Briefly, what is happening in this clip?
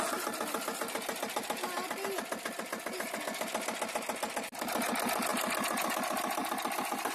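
Single-cylinder Lombardini diesel engine of a two-wheel tractor (power tiller) running under load as it pulls a trailer of firewood, with a rapid, even beat.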